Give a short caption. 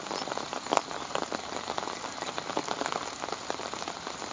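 Steady rain falling, with a constant hiss and many close raindrop ticks and taps on surfaces.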